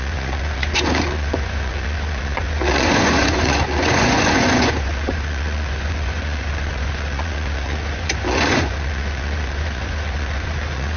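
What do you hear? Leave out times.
Sewing machine stitching in several short runs, with a steady low hum underneath between them.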